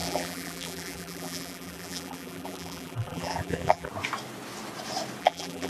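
Light scraping and small knocks of a plastic mixing cup against a silicone mould as wet Jesmonite is scooped and worked into it, over a steady room hiss.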